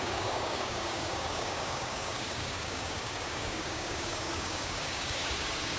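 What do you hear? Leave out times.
Heavy rain pouring down in a strong windstorm, a steady loud rush with a low rumble of wind underneath.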